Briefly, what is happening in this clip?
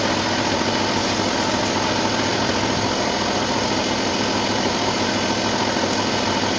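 Wood lathe motor running with a steady hum while the spinning wooden spindle is sanded.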